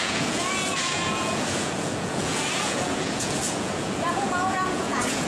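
Steady background noise of a shop interior, with a child's high-pitched voice calling out briefly twice: about half a second in, and again near the end.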